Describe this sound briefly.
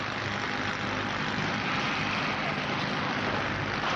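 A vehicle engine running steadily, with indistinct voices over it.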